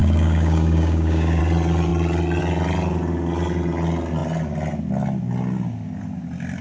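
Off-road 4x4's engine labouring as it crawls up a slippery mud climb, its pitch rising and falling with the throttle, with a few knocks and clatters from the vehicle. It fades as the vehicle pulls away.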